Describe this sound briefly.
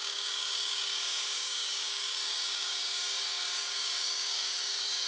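Grizzly wood lathe spinning a wooden cylinder fast while a turning tool takes a light shear cut across it.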